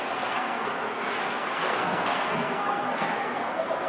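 Indoor hockey rink during play: echoing voices of spectators and players, with occasional thuds of play on the ice.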